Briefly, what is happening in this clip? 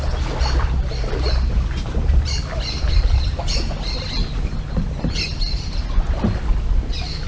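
Wild birds chirping and calling in a tropical clearing: scattered short high chirps.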